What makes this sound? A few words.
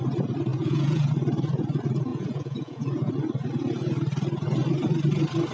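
motorcycle engine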